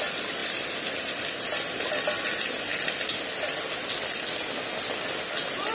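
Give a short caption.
Steady rain falling: an even hiss with the sharp ticks of individual drops striking wet leaves and surfaces.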